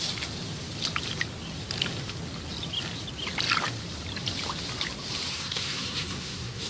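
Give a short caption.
Hand-weeding in a rice paddy: irregular faint rustling and plucking as grass is pulled from among the rice plants, with scattered small sharp crackles and splashes.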